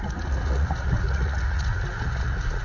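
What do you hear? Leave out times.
Scuba diver breathing through a regulator, heard underwater.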